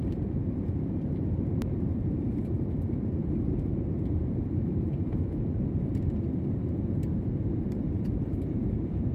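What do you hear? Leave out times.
Airliner cabin noise during the climb after takeoff: a steady, loud, low rumble of the jet engines and rushing air, heard from inside the cabin.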